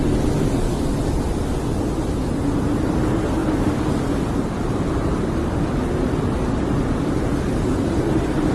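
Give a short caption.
Snowstorm wind blowing steadily: a low rushing noise with a moaning tone that swells and eases.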